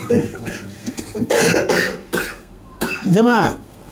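A man coughs between words: a short rough burst about one and a half seconds in, with a brief spoken sound near the end.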